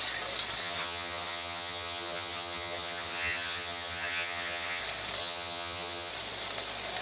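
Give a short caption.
Jerk-seasoned chicken thigh pieces hitting hot canola oil in a nonstick frying pan on medium-high heat.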